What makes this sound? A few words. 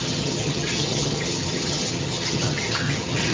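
faucet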